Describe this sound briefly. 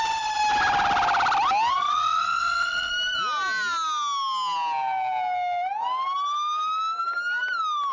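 Emergency-vehicle sirens on passing fire and police vehicles wailing in slow rising and falling sweeps.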